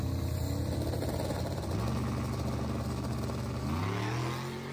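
A small-tire drag race car's engine pulling hard through the gears. The pitch drops and climbs again about one and a half seconds in and again about three and a half seconds in, then the sound fades away.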